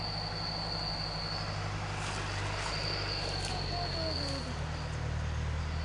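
Insects chirring in a steady high-pitched drone that drops out for about a second, twice, over a steady low hum.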